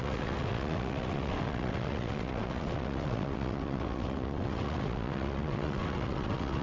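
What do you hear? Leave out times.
The 305 cubic-inch V8 of a winged dirt sprint car running at speed around the track, heard from the cockpit: loud and steady throughout.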